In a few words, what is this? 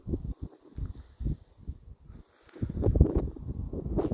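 rustling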